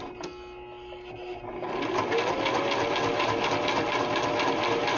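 Electric sewing machine top stitching fabric. It runs slowly at first, with a couple of clicks, then about two seconds in its motor whine rises as it speeds up and stitches steadily with a fast, even needle beat.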